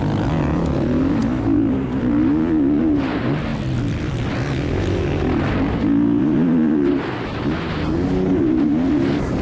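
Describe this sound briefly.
Motocross bike engine heard from on the bike while racing.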